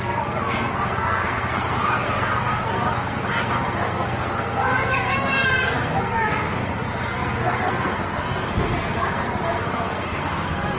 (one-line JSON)
{"title": "Aly., Ln., Sec., Xingnan Rd., Zhonghe Dist. - Outside the school", "date": "2012-02-14 15:55:00", "description": "Outside the school, Traffic Sound, Many elementary school students, Sony ECM-MS907+Sony Hi-MD MZ-RH1", "latitude": "24.99", "longitude": "121.51", "altitude": "18", "timezone": "Asia/Taipei"}